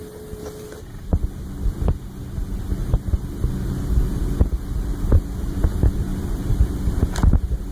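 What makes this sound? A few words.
cat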